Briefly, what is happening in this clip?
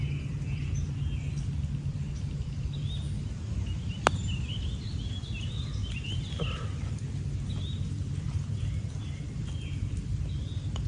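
Birds chirping over a steady low background hum, opening with a quick run of falling chirp notes.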